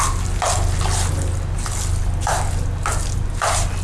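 Metal spoon stirring a thick grated-potato and flour batter in a stainless steel bowl, with several sharp, irregular clinks of the spoon against the bowl over a low steady hum.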